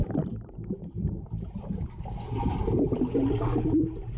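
Muffled underwater sound from a camera submerged in a swimming pool: a low rumble of moving water, with bubbly gurgling in the middle.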